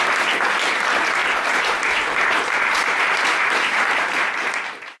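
Audience applauding, a dense patter of hand claps that fades and then cuts off sharply about five seconds in.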